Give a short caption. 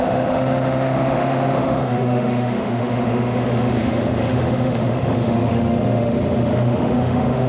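TQ midget race car engines running at speed on a paved oval, a steady engine note whose pitch rises as a car accelerates along the straight.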